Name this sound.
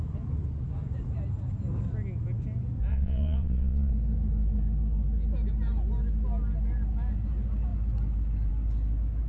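background noise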